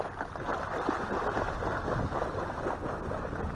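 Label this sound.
splashing water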